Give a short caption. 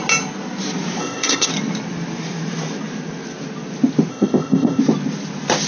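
Metal clinks and knocks as a rusty rear brake drum is rocked and turned by hand on its hub.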